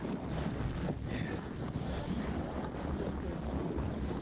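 Loud wind noise buffeting the camera's microphone: a steady rushing roar with heavy low rumble.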